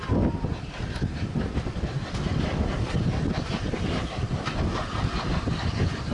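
Passenger coaches of a steam-hauled train rolling past, a steady rumble with the wheels knocking and clattering over the track.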